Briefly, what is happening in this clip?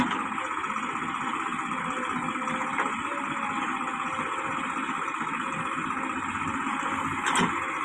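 Diesel engines of a JCB 3DX backhoe loader and a tractor running steadily, with a short sharp metal clank now and then, about eight in all, from the backhoe's bucket and arm as it digs soil and dumps it into the tractor's trolley.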